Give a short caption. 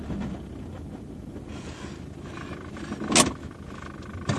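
Inside a stopped car.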